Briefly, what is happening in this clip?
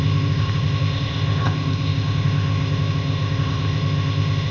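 Skywalker 1900 mm RC plane's electric motor and propeller droning steadily in flight, over a rush of wind noise.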